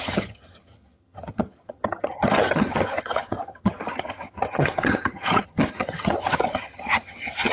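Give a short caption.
A cardboard trading-card box being torn open by hand: ripping and scraping of the packaging, with crinkling and many sharp clicks, in two long stretches.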